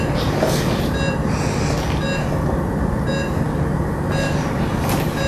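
Patient monitor's pulse oximeter beeping with the pulse: short, high beeps about once a second over a low steady hum, with a few soft hissing rushes between them.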